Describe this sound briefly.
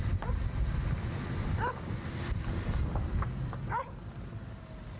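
Wind buffeting the microphone from a moving car, a heavy low rumble.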